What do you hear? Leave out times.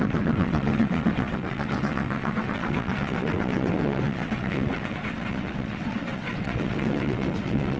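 Steam-hauled passenger coaches rolling past at close range, the wheels clicking over rail joints in a steady clickety-clack.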